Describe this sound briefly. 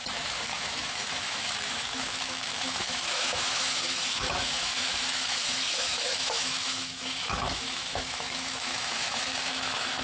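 Canned tuna, diced vegetables and corn sizzling in hot oil in a wok while a metal spatula stirs them, scraping and clacking against the pan.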